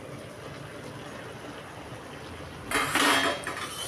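A stainless-steel plate used as a lid is taken off a metal kadai, with a single loud metallic clatter about three seconds in. Under it runs a steady low hiss from the simmering pan on the gas flame.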